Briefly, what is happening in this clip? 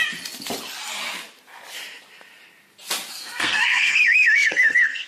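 A cat hissing and letting out wavering, warbling yowls.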